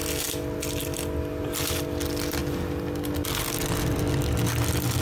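Plastic film crinkling and crackling in irregular bursts as leftover biscuit dough is peeled up off it, over a steady low hum.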